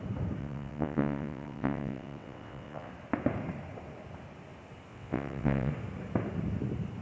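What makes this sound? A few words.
fireworks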